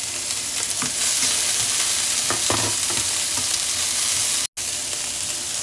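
Diced pork, green pepper and carrot sizzling in a frying pan, stirred with a spatula that scrapes and knocks against the pan a few times. The sizzle cuts out completely for an instant about three-quarters of the way through.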